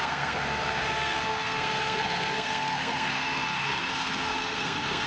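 Radio-controlled scale AS 332M1 Super Puma helicopter flying low near the ground, its rotors and drive making a loud, steady sound with an even high whine.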